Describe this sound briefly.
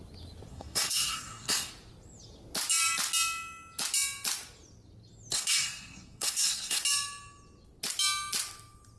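Tokyo Marui HK45 gas blowback airsoft pistol with a metal slide firing on normal gas.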